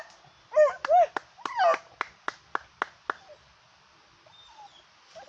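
A hunting dog yelps about four times in quick succession while baying quarry holed up in a burrow. A quick run of about six sharp clicks follows over the next second and a half.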